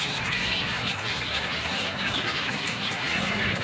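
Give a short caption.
Birds of an egret rookery calling together: a continuous dense chatter of rapid clicking and chirping calls.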